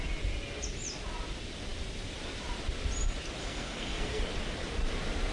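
Birds calling in the background: short high chirps, some doubled, about every two seconds, with fainter lower whistled notes, over a steady low rumble.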